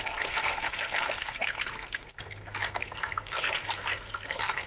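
Water sloshing and splashing in a plastic bucket as a hand scrubs a toy underwater, in quick irregular splashes.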